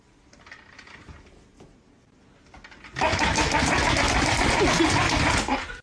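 Loud, rapid mechanical buzzing rattle. It starts about three seconds in and cuts off abruptly almost three seconds later, with faint rustling before it.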